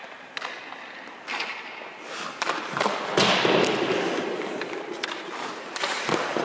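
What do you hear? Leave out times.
Hockey pucks and sticks on ice around a goaltender: irregular sharp thuds and cracks as pucks strike pads, net and boards, with skate blades scraping across the ice between them. Each hit rings on briefly in the echoing rink.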